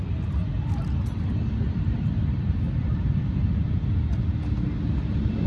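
Low rumble of a jet aircraft, growing slowly louder.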